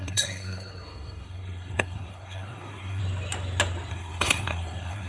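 A few sharp clicks and taps of small metal parts and hand tools as the oil filter cover is worked loose on a Yamaha Jupiter Z's opened clutch-side crankcase, over a steady low hum.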